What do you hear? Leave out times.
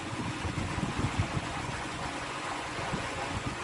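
Steady room noise: an even low rumble and hiss with no distinct events.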